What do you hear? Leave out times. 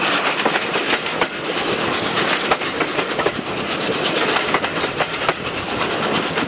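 Steam-hauled train running over jointed track, a steady clickety-clack of wheels on rail joints.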